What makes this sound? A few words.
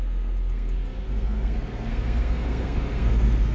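vehicle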